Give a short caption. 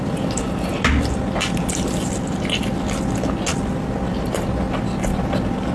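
Close-miked eating with the hand: wet chewing and mouth smacks, with rice and curry squelching as fingers mix and scoop it, as many small irregular clicks.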